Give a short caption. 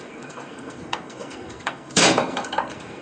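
Irregular light metal clicks and clinks of hands and tools working on a tiller.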